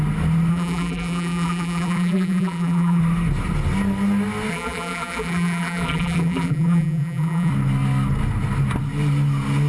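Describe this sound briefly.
Touring-category race car's engine heard from inside the stripped cabin, running hard at high revs with the pitch slowly climbing.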